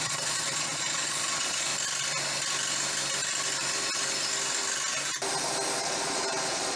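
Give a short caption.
Cordless drill boring through the steel engine guard of a zero-turn mower and the square steel tubing clamped to it, the bit grinding steadily through tough metal.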